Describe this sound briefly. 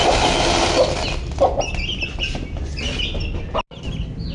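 Millet seed scattered by hand into a wire cage, a short rushing hiss. After a break, chickens clucking, with many short, falling chirps as they gather to peck at food.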